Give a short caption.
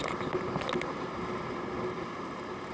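Honda Ruckus scooter running steadily as it rides off.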